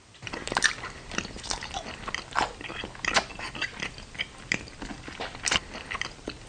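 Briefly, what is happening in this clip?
Close-miked ASMR eating sounds: biting and chewing, with many sharp crunchy clicks and wet mouth noises.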